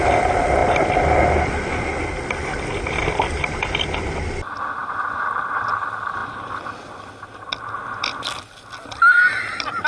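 Water sloshing and splashing around a camera held at the water surface, with a few sharp clicks. The sound changes abruptly at a cut about four seconds in and is fainter after it.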